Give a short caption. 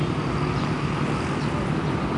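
Steady outdoor background noise, a low rumble like distant road traffic, with a few faint short high tones.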